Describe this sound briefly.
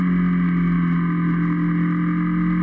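Honda CB500F's parallel-twin engine running under way, its pitch climbing and falling smoothly as the bike speeds up and eases off.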